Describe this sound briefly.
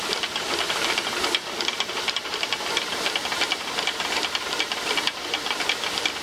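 Harness bells on a string of pack mules jingling and clanking without pause as the animals walk past, over a steady rushing hiss.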